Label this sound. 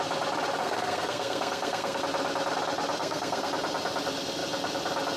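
metal lathe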